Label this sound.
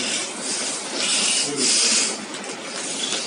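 breathing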